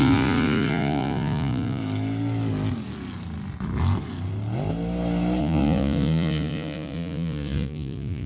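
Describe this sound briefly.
Mud-race buggy engine revving hard and running at high revs under full throttle, its pitch climbing and holding in three surges.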